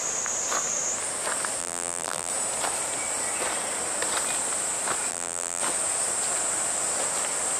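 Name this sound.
footsteps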